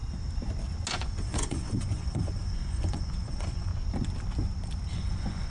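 Scattered small clicks and scrapes of a dash cam cable and long plastic zip tie being pushed and worked through the rubber wiring boot between a hatchback's body and tailgate. The sharpest click comes a little over half a second in. A steady low rumble and a faint steady high whine sit underneath.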